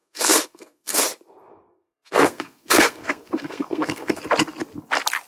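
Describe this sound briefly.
Close-miked eating of miso vegetable ramen.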